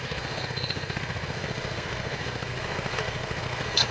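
Motorcycle engine idling steadily at a standstill, an even low pulse, with a small click about four seconds in.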